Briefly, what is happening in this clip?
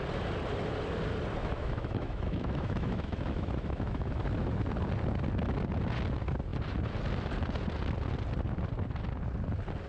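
Kawasaki Versys 650's parallel-twin engine running steadily as the motorcycle rides a loose gravel trail, with wind noise on the microphone.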